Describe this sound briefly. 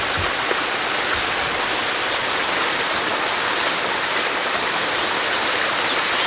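Steady rushing of a flowing stream.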